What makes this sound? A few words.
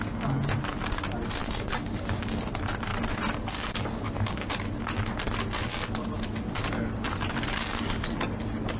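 poker chips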